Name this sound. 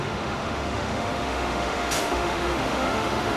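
traffic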